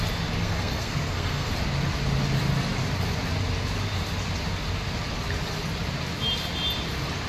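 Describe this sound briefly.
Steady low rumble of engine noise.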